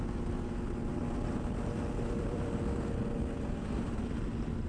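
KTM 390 Adventure's single-cylinder engine running at a steady cruise, its drone holding an even pitch, under heavy wind rush on the rider's microphone.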